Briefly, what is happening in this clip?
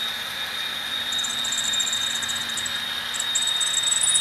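Model diesel train running on the layout: a steady engine drone with a thin, steady high whine and a crackly rail hiss over it.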